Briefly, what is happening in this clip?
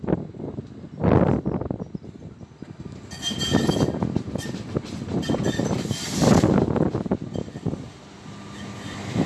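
Double-deck electric commuter train passing close alongside the platform, its wheels clattering over the rail joints in a steady run.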